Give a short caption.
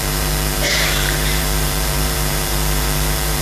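Steady electrical mains hum in the recording, during a pause in speech.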